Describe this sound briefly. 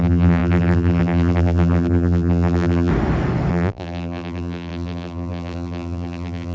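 Aircraft engines at an airport.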